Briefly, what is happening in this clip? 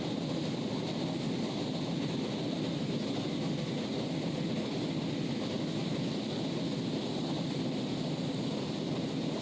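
Train passing on the tracks.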